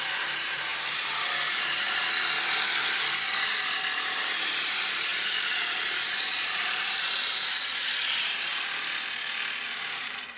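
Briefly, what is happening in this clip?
Electric dowel-making machine (wood rounding machine) running, its cutter head shaving a square wooden stick into a round dowel as the stick is fed through by hand.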